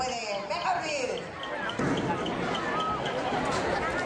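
Crowd of spectators calling and shouting, with a few dull thumps.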